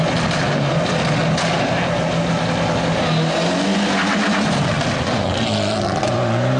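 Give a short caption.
Rally car engines revving hard on a tight course, the pitch climbing and dropping again and again as the cars accelerate, shift and brake for the corners, over steady tyre and engine noise.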